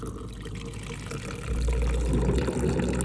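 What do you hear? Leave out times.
Water dispenser's cold tap pouring water into a plastic shaker bottle: after a faint click.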